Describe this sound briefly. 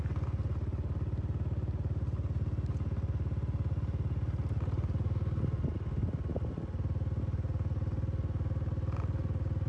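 Two-wheel hand tractor (Cambodian 'iron cow') with a single-cylinder diesel engine, running steadily under way.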